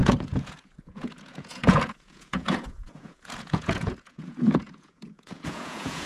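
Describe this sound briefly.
Gear being handled on and around a plastic ice-fishing sled: scattered knocks, thunks and rustling of the bucket, pack and clothing.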